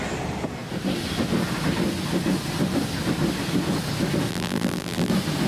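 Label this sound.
steam train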